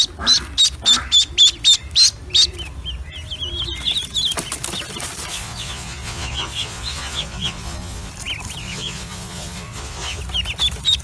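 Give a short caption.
Pekin ducklings peeping.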